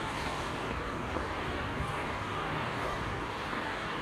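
Steady engine rumble of a tracked excavator's diesel engine running, blended with city street traffic noise.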